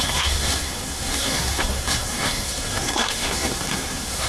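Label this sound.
handling noise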